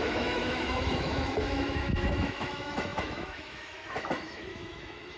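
JR 205 series electric train running past and pulling away, with a steady hum from its running gear and sharp clacks as its wheels cross rail joints, spaced in pairs. The sound fades after about three and a half seconds as the train recedes.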